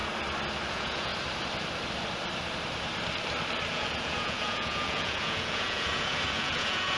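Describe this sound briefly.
Engines of vintage farm tractors running as they drive past one after another, a steady low chugging hum.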